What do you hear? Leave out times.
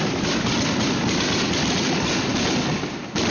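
Aerial fireworks shells bursting in a rapid barrage.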